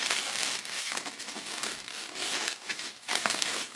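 A sleeping bag being handled and pulled about, its fabric crinkling and rustling in an irregular run of crackles.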